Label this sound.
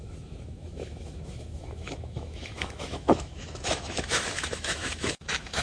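footsteps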